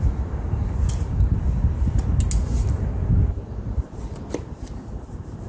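Cardboard product box being handled and worked open, with several sharp clicks and snips over a low rubbing rumble that drops away about three and a half seconds in.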